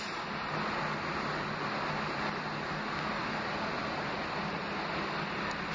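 A Budd R32 subway train standing in an underground station, making a steady din with a low hum, and a short hiss of air right at the start.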